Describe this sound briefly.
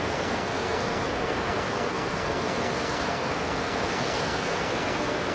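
Steady loud rushing noise of workshop machinery with a faint low hum underneath.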